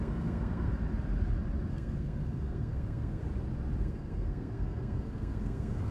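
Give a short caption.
A car drives slowly with engine and road noise.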